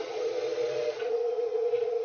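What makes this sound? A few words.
RC loader motor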